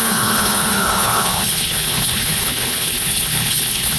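Thin slices of raw beef sizzling on a hot tabletop Korean barbecue grill plate as more are laid on with tongs, a steady hiss. A long held tone that sinks slightly in pitch runs over it for the first second and a half, then stops.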